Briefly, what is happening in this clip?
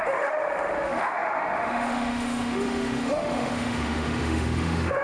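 Many dogs barking and yipping over one another, continuously, as a pack plays together.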